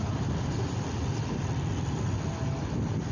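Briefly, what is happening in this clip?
Steady low rumble of city street noise with traffic.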